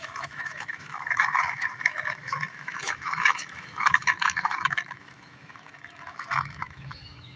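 Small plastic wheels of a toy auto rickshaw rolling and scraping over rough cement, making a gritty, clicking rattle that dies down about five and a half seconds in.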